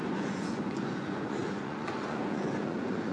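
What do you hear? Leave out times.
Road bike ridden hard at about 40 km/h: steady wind rush over the bike-mounted microphone mixed with tyre noise on asphalt.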